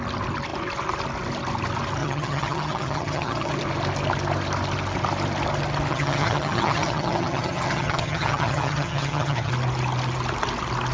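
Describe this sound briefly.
Water rushing and trickling along the hull of a kayak under way, pulled by its front-mounted electric trolling motors. A steady hum runs underneath.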